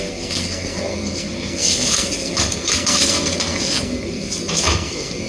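Heat-softened banana leaf rustling and crackling softly as it is folded over by hand, busiest in the middle, with a soft knock about four and a half seconds in.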